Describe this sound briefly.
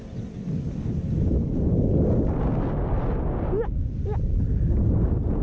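Skis sliding over snow with wind buffeting a helmet-mounted action camera's microphone, in loud, uneven swells during the descent.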